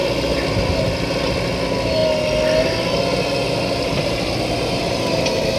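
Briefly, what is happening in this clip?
Diesel engines of a Farmtrac 60 tractor and a JCB backhoe loader running steadily together, with a steady mid-pitched tone over the engine hum.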